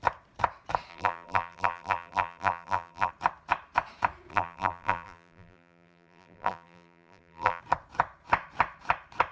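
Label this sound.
knife chopping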